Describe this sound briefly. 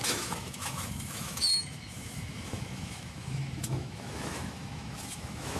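Metal clinks and knocks from handling the stainless steel oven stove's oven door and pizza tray, with irregular crackling from the wood fire in the firebox.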